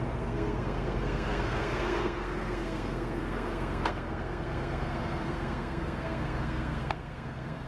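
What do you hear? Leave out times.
Volvo EW55 wheeled mini excavator's diesel engine running under working load, its hydraulic whine shifting in pitch as the boom and bucket move.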